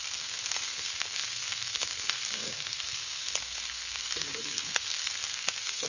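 Chopped pork and sweet peppers frying on a flat-top griddle: a steady sizzling hiss dotted with frequent small crackles and pops.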